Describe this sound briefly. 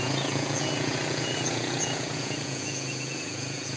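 Tropical insects droning steadily, high and buzzing, with pulsing trills, while birds chirp briefly here and there.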